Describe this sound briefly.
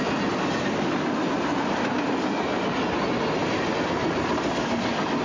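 Freight cars rolling past: a steady, loud rush of steel wheels on the rails with a clickety-clack over the rail joints.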